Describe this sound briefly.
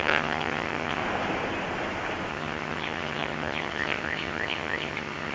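Steady background hiss with a faint hum, broken by scattered short clicks and knocks.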